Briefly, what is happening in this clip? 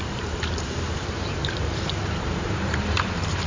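Hands squeezing and kneading a lump of wheat-flour dough under starchy water, washing the starch out of the gluten: soft wet squelches and scattered small clicks and drips. A steady low hum runs beneath.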